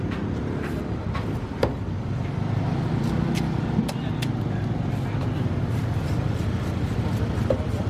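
Motor scooter engine idling close by, a steady low hum, with a few sharp knocks from the knife on the wooden cutting block and voices in the background.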